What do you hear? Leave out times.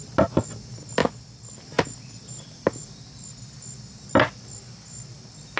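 Footsteps on a wooden floor: about a dozen irregular sharp knocks.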